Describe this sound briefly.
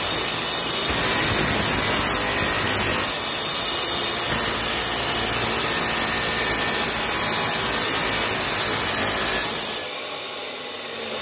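Maktec abrasive cut-off saw grinding through a steel pipe with its spinning cut-off wheel, a loud steady rasping grind.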